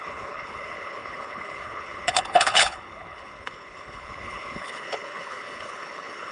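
A round stainless steel wire rack is set down into a nonstick frying pan. It gives a quick cluster of metal clinks and rattles about two seconds in, then a couple of faint ticks as it settles, over a steady background hiss.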